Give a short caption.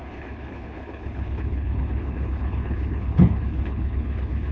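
1982 Mercedes-Benz 380 SL's V8 engine running steadily.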